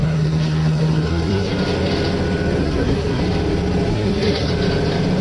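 Diesel railcar running, heard from inside the carriage: a steady engine drone with rail noise, its pitch shifting about one and a half seconds in.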